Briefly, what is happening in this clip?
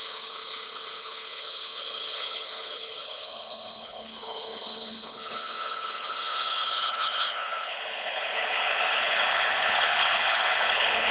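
High-speed electric spindle of a CNC aluminium profile drilling and milling machine running as it drills and mills holes in an aluminium profile.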